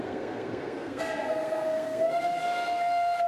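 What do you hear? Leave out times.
Narrow-gauge Mallet steam locomotive passing, a loud even rumble and clatter.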